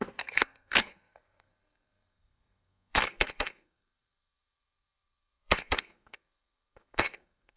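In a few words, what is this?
gunshot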